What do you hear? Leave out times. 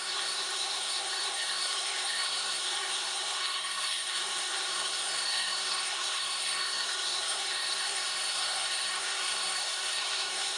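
The Proxxon pantograph engraver's small mains-powered drill runs at high speed with a steady whine, its cutter milling a metal workpiece guided by hand through the pantograph.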